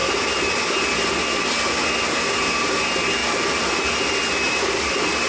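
Electric mixer running steadily, beating egg whites to stiff peaks: an even motor whir with a faint high whine.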